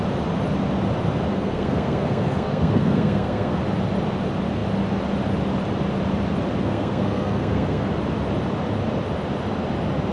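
Steady low drone of a tractor-trailer's diesel engine running as the trailer backs slowly up to a loading dock.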